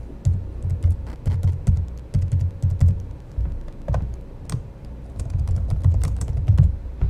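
Computer keyboard typing: keys tapped in quick runs with short pauses between them.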